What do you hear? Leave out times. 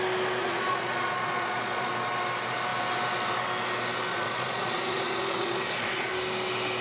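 Festool OF 1400 router with a one-inch Ultra-Shear bit running steadily as it skims and flattens a spalted maple board. The cutting noise swells and fades as the router is pushed back and forth across the board. A dust extractor draws through the hose on the router.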